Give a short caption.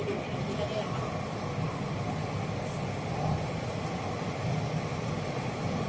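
Metro train running at speed through a tunnel, heard from inside the car: a steady rumble of wheels on rail.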